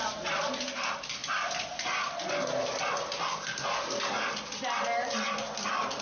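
Dog whining in repeated short, pitch-bending cries at a cat caged in front of it. This excited reaction toward the cat is what fails it on a cat-compatibility test.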